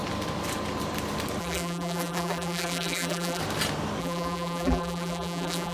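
Steady low hum of a running electric fan, with light clicks and rustling from a phone being handled, a sharp tick about one and a half seconds in and a low knock about four and a half seconds in.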